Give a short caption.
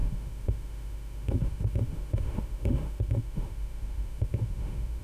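Computer mouse clicking, a dozen or so sharp clicks at uneven intervals, over a faint low steady hum.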